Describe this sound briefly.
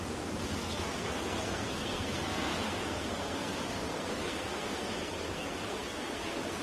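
Steady rushing noise of ocean surf on a beach, swelling slightly now and then.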